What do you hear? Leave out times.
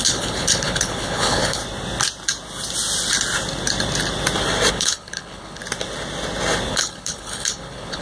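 Snap-off utility knife blade cutting through paper: a run of short, irregular clicks and scratches as the blade is drawn along the leaf outlines.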